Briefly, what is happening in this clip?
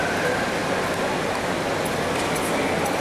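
Crowd hubbub in a large indoor hall: many voices talking over one another without clear words, with a few faint clicks.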